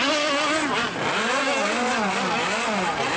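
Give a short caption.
Mini speedboat engine running hard.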